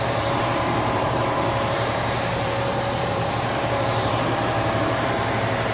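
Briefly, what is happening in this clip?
A gravity-feed HVLP spray gun hissing steadily as it sprays paint onto a car's side panels.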